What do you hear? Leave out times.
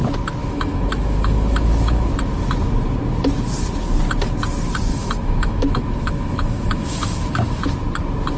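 Cabin sound of a Mini Clubman being driven.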